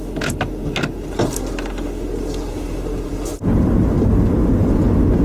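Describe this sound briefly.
Inside a car.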